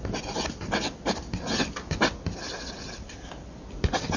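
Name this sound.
pen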